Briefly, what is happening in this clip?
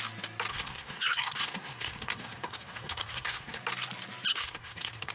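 Baking supplies being taken out of a kitchen drawer: packets and bags crinkling, and containers knocking down one by one.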